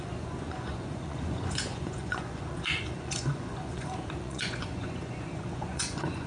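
Boiled crawfish being peeled by hand and eaten close to the microphone: faint chewing broken by a few short, sharp snaps and crackles of shell, the loudest about two and a half seconds in.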